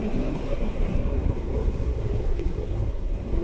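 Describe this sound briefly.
KTM 990 SMT's V-twin engine running steadily as the motorcycle is ridden along, with heavy low wind rumble on the microphone.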